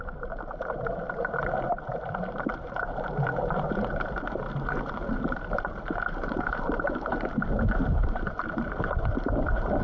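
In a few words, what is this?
water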